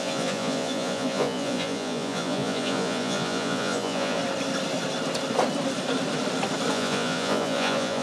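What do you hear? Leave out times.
Remu EP3150 screening bucket turning on an excavator, with soil and stones rattling through its screen as it sifts material down to 25 mm, over the excavator's running engine.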